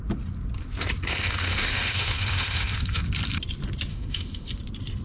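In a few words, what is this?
plastic bag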